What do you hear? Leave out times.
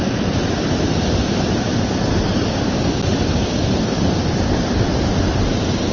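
Steady rushing water of a small mountain creek, a constant full hiss.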